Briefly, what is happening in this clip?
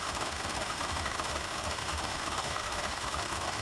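Electric hand mixer running steadily, its beaters whisking stiff egg whites into a creamed butter, sugar and egg-yolk cake batter in a glass bowl.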